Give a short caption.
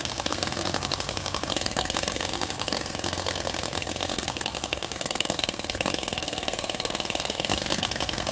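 OKMO R30 1:5-scale Harley-Davidson Panhead V-twin model petrol engine running after a cold start on the first pull of the rope starter.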